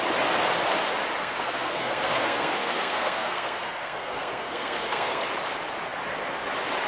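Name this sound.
waves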